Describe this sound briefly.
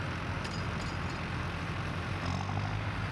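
Farm tractor's diesel engine running steadily under load while pulling a mounted reversible plough through stubble.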